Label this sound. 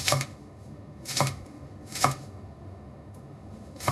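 kitchen knife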